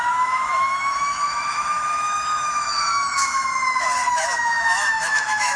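Several emergency-vehicle sirens wailing together, their slow rising and falling pitches crossing one another. A sharp click comes about three seconds in.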